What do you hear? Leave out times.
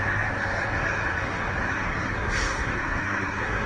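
Fire engines' diesel engines idling steadily with a constant mechanical drone and hum.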